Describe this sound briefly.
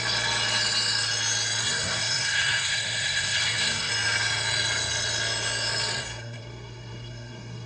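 Bench grinder motor running with a steady hum while the edge of a steel lawn mower blade is sharpened on the wheel.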